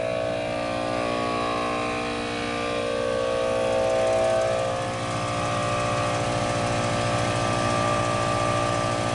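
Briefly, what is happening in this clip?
ARB CKMTA12 12-volt twin-motor air compressor running steadily, pumping up a 285/75R16 tire from about 10 psi.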